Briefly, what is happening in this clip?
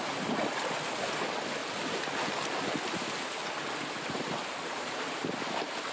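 Steady heavy rain falling: a dense, even hiss of rain with fine patter through it.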